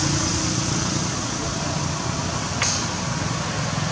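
Steady outdoor background hum and hiss, with one brief click about three seconds in.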